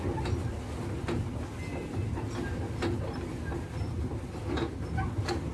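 Pedal-powered swan boat under way: irregular clacks from its pedal drive, about one or two a second, over a steady low rumble.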